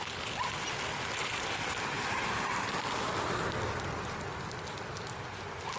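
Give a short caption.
Wind rushing over the microphone of a moving bicycle, with scattered rattling clicks from the bike. A car passes.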